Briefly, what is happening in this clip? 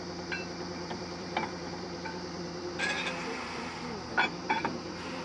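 Truck-mounted borewell drilling rig's engine running steadily.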